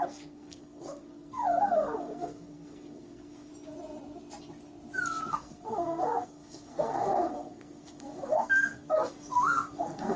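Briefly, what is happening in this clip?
Catahoula Leopard puppies whining and yelping during rough play.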